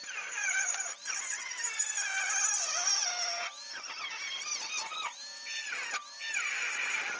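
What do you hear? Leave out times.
Power cutting tool slicing through the rusted steel of a Chevy K5 Blazer's tail panel. The motor whine repeatedly dips under load and climbs back, with a squeal from the metal.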